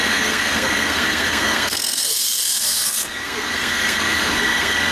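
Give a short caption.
Bar-dressing grinder's motor running with its abrasive wheels spinning free, a steady whine.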